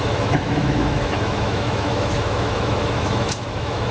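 Steady fan-like background hum and hiss, with a couple of faint clicks.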